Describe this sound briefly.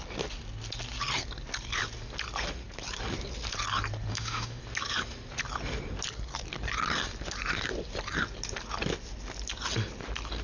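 Refrozen crushed ice being chewed right at an earphone microphone: an irregular run of sharp crunches.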